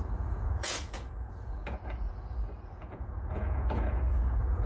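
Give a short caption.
Black iron pipe fittings being handled by hand.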